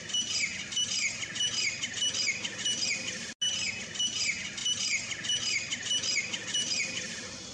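Grey francolin calling: a loud, fast run of repeated high notes, about three a second, each with a short downward slur. It breaks off for an instant just before the middle and fades out near the end.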